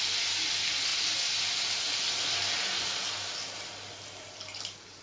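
Hot kadai of spiced potato and broccoli curry sizzling with a steady hiss as about half a glass of water is poured in; the hiss dies away over the last second or two as the water cools the pan.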